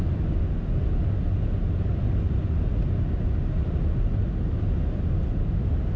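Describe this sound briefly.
Steady wind and tyre noise heard from inside the cabin of a Toyota Mirai 2 hydrogen fuel-cell car cruising at about 180 km/h, its top speed: an even, low rumble with no engine note.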